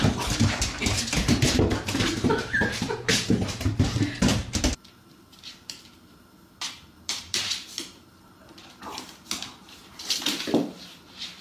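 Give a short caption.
A puppy whimpering and yipping as it plays, over many clicks and taps on a tile floor.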